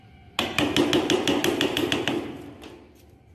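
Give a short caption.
Wooden mallet striking a firmer chisel in quick repeated blows, in about six bursts with short pauses between them. It is chopping out the waste wood between the saw cuts of a cross half lap joint.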